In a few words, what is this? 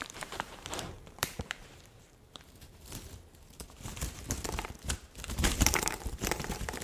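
snack bag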